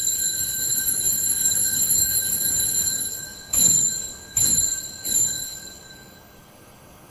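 Altar bell ringing at the elevation of the chalice during the consecration. A high, steady ring hangs on, then the bell is struck three times in quick succession about three and a half to five and a half seconds in, and the ringing fades away.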